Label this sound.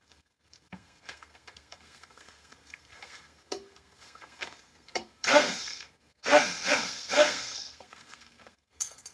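stick blender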